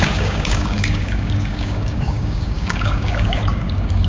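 Water trickling and splashing, with scattered short, sharp little splashes over a steady low hum.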